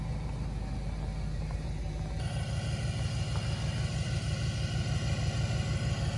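Ford F-350 pickup's engine idling, a steady low pulsing rumble that grows louder about two and a half seconds in as the rear of the truck is reached.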